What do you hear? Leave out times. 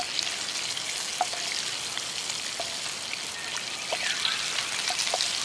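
Beef steak sizzling in hot fat with garlic cloves in a small frying pan on a portable gas stove.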